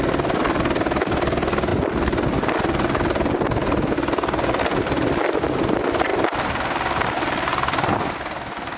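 Rescue helicopter running close by with its rotor turning: a steady, even rotor beat under a thin high turbine whine, easing off a little near the end.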